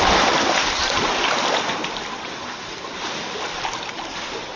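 A person plunging into a swimming pool with a loud splash, followed by the water churning and lapping as it slowly settles.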